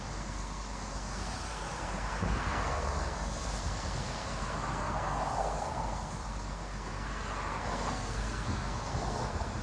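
Road traffic passing: several vehicles go by one after another, each a swelling and fading wash of tyre and engine noise, over a low rumble of wind on the microphone.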